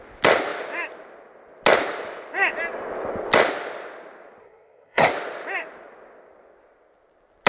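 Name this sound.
rifle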